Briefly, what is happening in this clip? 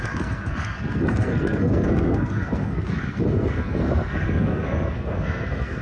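Wind buffeting the microphone in irregular low gusts, with faint voices in the background.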